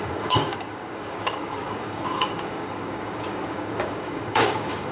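A few sharp metallic clinks and knocks from a nonstick cooking pot being handled on an induction cooktop, irregularly spaced, the loudest about half a second in and again near the end.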